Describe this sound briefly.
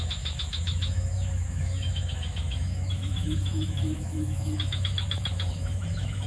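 Outdoor insect chorus.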